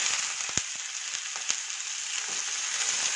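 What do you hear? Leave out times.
Chopped onions sizzling in hot oil in a kadai, a steady frying hiss, with the scrape and a few sharp taps of a silicone spatula stirring them.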